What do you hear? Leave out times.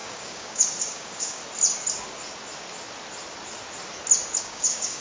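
Mountainside nature ambience.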